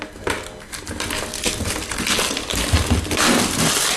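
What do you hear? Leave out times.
Cardboard packaging of a trading-card box being handled and pulled open by hand: crumpling and crinkling with scattered scrapes and clicks.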